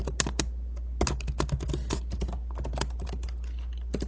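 Typing on a computer keyboard: a fast, irregular run of key clicks with short pauses between bursts.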